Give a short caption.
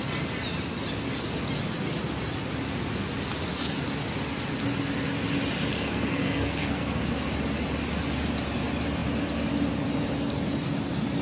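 Outdoor ambience: repeated short bursts of rapid, high-pitched chirping over a steady background hiss.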